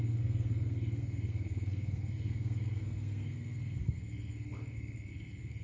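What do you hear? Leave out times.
Night insects.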